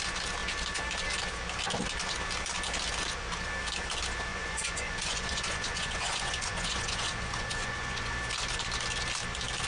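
Typing on a computer keyboard: an irregular run of quick, faint key clicks over a low steady hum.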